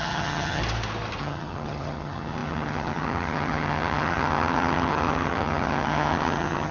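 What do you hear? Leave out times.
Road traffic: a few cars passing by one after another, each a swelling and fading rush of tyre and engine noise over a low engine hum.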